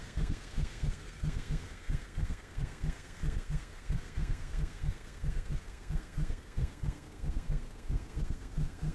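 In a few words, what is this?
microphone noise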